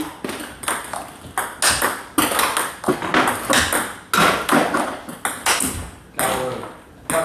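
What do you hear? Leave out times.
Table tennis rally.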